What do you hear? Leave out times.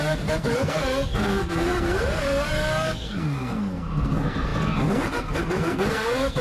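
Mazda rotary engine of a drift car revving hard, its pitch rising and falling steeply over and over as the throttle is worked, heard from inside the cockpit.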